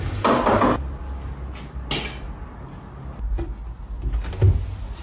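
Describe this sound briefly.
Kitchen cookware being handled: a series of short, irregularly spaced clatters and knocks as a frying pan is moved on a gas hob and an oven door is opened to slide out a metal baking tray.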